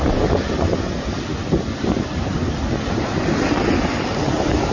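Storm-force wind buffeting the phone's microphone in a low, gusting rumble, over heavy surf breaking on the shore.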